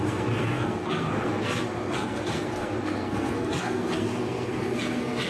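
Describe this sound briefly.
Two dogs play-fighting, with short growls and snarls and scuffling scattered through.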